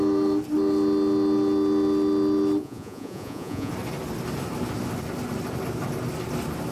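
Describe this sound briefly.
Gemco locomotive's horn sounding one long blast.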